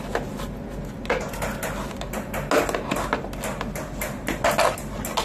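Clear plastic hinged case being handled and its snap latch worked open: a series of small plastic clicks and taps, the loudest about halfway through and again near the end.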